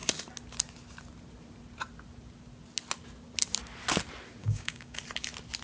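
Plastic embossing folders in clear cellophane packaging being handled: scattered light crinkles and clicks over a faint steady hum.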